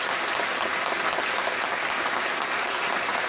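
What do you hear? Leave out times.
Audience applauding steadily: a dense round of hand clapping.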